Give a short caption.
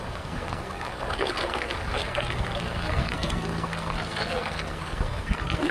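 River current rushing and lapping close to the microphone, an uneven wash of many small splashes, over a low steady hum.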